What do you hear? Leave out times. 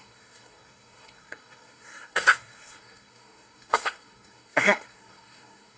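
A baby coughing in short, separate coughs, about six of them.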